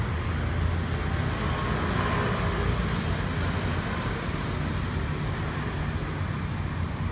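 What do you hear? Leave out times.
Steady road-traffic noise: a continuous low rumble of passing vehicles.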